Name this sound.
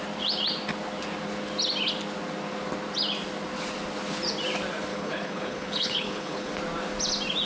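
bird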